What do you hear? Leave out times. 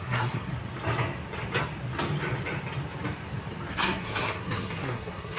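Kobelco excavator's diesel engine running steadily.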